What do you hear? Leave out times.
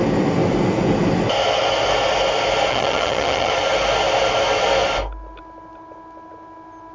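Air rushing into a space station airlock during repressurization.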